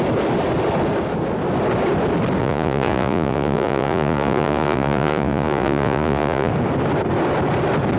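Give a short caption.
Steam-hauled passenger train running along the line, heard from an open coach window: a loud, steady rush of running noise with wind buffeting the microphone.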